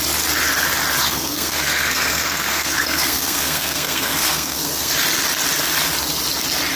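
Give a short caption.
Beef and snow peas frying in oil in a pan, a steady sizzle with irregular short knocks and scrapes of stirring.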